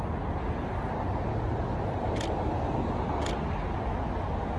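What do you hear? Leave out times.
Steady outdoor roar of a busy airport heard from a distance, distant jet engines and traffic blending into one even rumble. Six short, sharp ticks are scattered through it.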